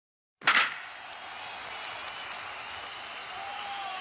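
Silence, then a single sharp, loud crack of an impact a little over half a second in, followed by a steady hiss of outdoor background noise with faint voices near the end.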